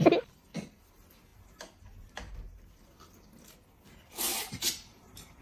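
A person slurping noodles once, a noisy burst of about half a second near four and a half seconds in, with faint light clicks before it.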